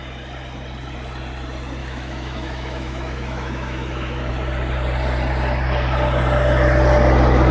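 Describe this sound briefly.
A motor vehicle approaching, its engine hum growing steadily louder.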